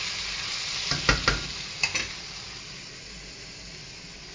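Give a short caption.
Boiled vegetables sizzling in hot oil in a steel kadai as they are stirred with a wooden spatula.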